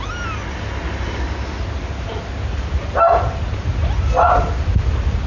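Kittens about three weeks old mewing: faint, high, arching calls at first, then two louder mews about two and a half and four seconds in, and another near the end.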